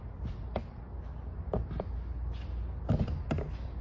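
Slow footsteps on a concrete floor, a light tap about once a second, over a low steady hum.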